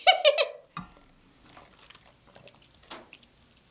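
A brief burst of voice, then faint scattered clicks and small mouth sounds of sipping water through the straw of a straw-lid water bottle.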